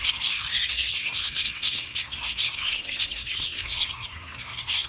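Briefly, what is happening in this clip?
A flock of budgerigars chattering without a break: dense overlapping chirps, warbles and squawks.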